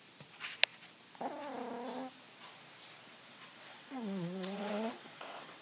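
Sleeping domestic cat snoring: two drawn-out, pitched, whiny snores of about a second each, some three seconds apart. There is a sharp click just before the first snore.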